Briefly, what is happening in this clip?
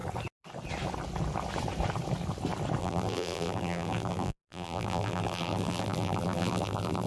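Thick curry gravy boiling vigorously in a pot, a dense bubbling and spluttering.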